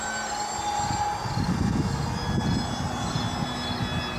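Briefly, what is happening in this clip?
Electric motor and propeller of a HobbyKing Tundra RC plane whining in flight.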